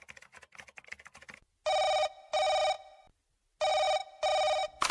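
A run of quick clicks, then a telephone ringing in two double rings, each ring a steady pitched tone. Near the end come two loud sharp knocks.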